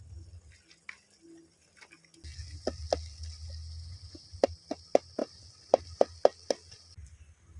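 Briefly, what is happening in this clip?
Tomato-onion masala cooking in an aluminium kadai over a wood fire, with a metal perforated ladle stirring it and scattered clicks.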